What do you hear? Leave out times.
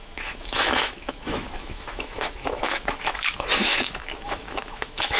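Close-miked eating of braised chicken wings and rice: wet chewing, biting and crunching.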